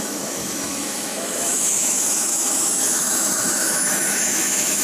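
Airliner's turbine running on the ramp: a steady hiss with a thin high whine that slowly falls in pitch. The hiss swells louder about one and a half seconds in.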